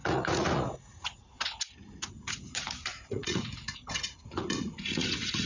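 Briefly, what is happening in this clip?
Popcorn kernels heating in oil in a frying pan under a glass lid.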